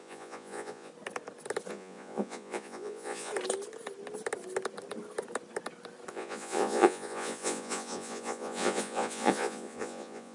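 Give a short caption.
Stylus tip tapping and scratching against a tablet's glass screen in quick, irregular, faint strokes while colouring.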